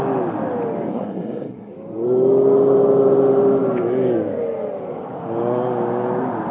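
A man's voice drawing out long chanted notes in three phrases. Each note is held steady for one to two seconds, then slides down in pitch.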